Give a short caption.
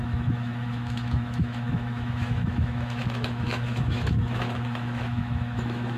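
Handling noise from a quilted leather handbag with a chain strap being worked at its zipper and lifted: irregular soft thumps and a few clicks, over a steady low hum.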